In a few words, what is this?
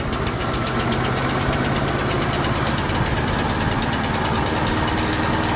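lawn mower engine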